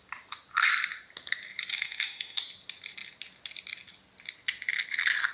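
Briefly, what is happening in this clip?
A raw egg cracked against a bowl.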